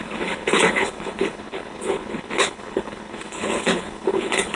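Scissors snipping and scraping at the packing tape on a cardboard box, a few separate sharp snips with light cardboard rustling between them.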